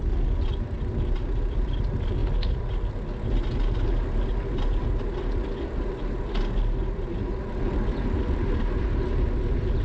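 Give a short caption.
Wind rushing over a bicycle-mounted GoPro's microphone, with tyre noise on asphalt, as the bike is ridden along a street.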